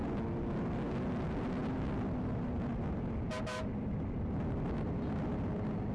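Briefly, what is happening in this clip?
Motorcycle engine running on the road, its pitch slowly rising and falling with the throttle over a heavy wind rumble on the microphone.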